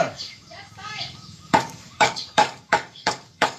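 Cleaver chopping raw beef on a wooden stump chopping block: six quick, sharp strikes, about three a second, in the second half.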